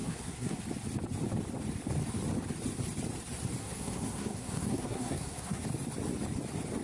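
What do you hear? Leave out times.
Strong wind buffeting the microphone: a loud, uneven low rumble with a faint hiss of wind above it.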